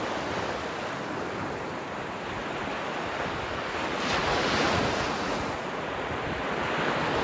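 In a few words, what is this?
ocean waves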